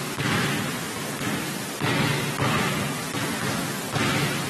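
A basketball dribbled on a hardwood gym floor, bouncing every half-second or so with some bounces harder than others. Each bounce echoes in the large hall.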